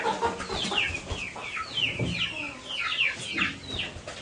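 Birds calling: a steady run of short, falling chirps, several a second.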